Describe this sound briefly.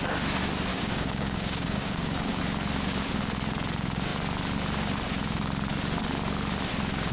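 Persian cat purring steadily while being stroked, a low continuous rumble.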